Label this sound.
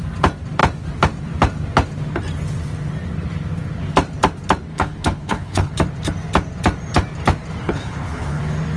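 knife chopping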